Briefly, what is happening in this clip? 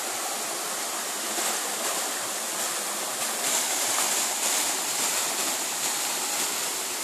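Fast-flowing hillside stream rushing over rocks and down a sloping rock slab, a steady full rush of water that swells slightly at times.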